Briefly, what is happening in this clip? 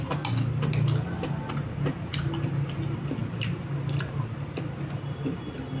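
Close-miked eating of brown rice vermicelli.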